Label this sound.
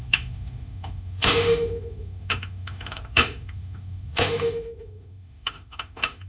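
hammer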